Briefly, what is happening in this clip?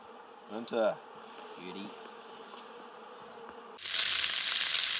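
Venison sizzling in a cast iron pan on a camp stove.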